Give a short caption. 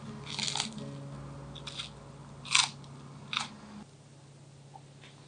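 Crisp crust of thick buttered toast crunching and crackling as it is torn apart: six short crunches.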